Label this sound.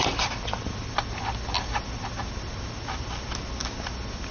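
paper handling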